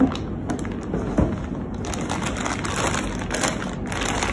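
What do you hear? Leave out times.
Clear plastic packaging bag crinkling and rustling in irregular bursts as a headset inside it is handled and unwrapped.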